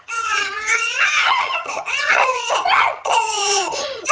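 A young baby laughing in repeated high-pitched bursts, her voice sliding up and down between short breaths.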